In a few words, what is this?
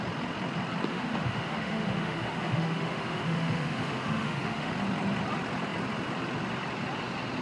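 ambulance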